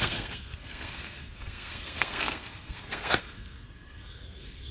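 A few soft rustles and brushes of hand movement at irregular moments, over insects droning steadily at a high pitch and a low rumble.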